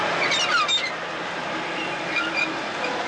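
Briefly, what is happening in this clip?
Brill Model 75 railcar rolling slowly past close by: steel wheels running on the rail with a steady rumble and thin high squeals from the wheels.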